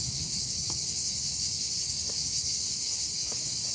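Steady high chorus of insects chirring without a break, with a few faint clicks from a quadcopter's battery plug being handled and connected.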